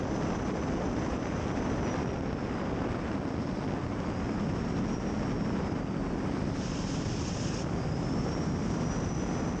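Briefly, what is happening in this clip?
Gas turbine of a 23-foot Outlaw Eagle racing jet boat running at speed, heard from inside the cockpit: a loud steady rush of engine, water and wind, with a high turbine whine that dips and recovers several times.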